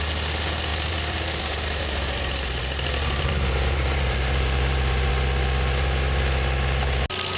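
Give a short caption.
Walk-behind stump grinder's engine running steadily under load while its cutter wheel chews into a tree stump, with a dense hiss of grinding and flying chips over the engine note.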